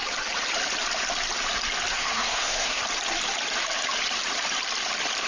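A steady rushing, water-like noise that cuts in abruptly just before the start and runs on evenly, with a faint low hum beneath it.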